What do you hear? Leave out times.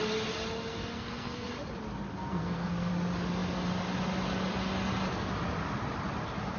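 The turbocharged Nissan Patrol's TB48 straight-six petrol engine is pulling under load, with road and wind rush.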